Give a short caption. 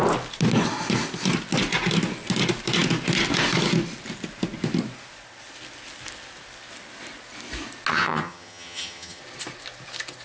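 Hands handling thin peel-and-stick metal backsplash tile.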